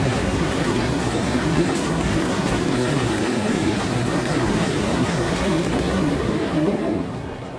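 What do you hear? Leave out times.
A light engine move of diesel-electric locomotives, GE Dash 9-40CWs with one EMD SD60, running past with no cars behind.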